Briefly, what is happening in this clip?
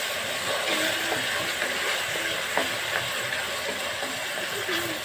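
Chopped onion frying in hot oil in a stainless steel kadai, sizzling steadily as a wooden spatula stirs it through the pan.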